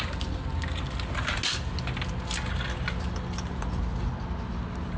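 Two sharp metallic clicks close together about one and a half seconds in, from hand tools and truck parts being handled, over a steady low hum.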